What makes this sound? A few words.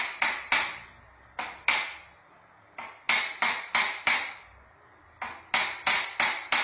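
tapping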